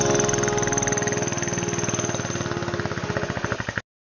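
Motorcycle engine running with a regular pulsing beat, fading out steadily until it cuts off at the end.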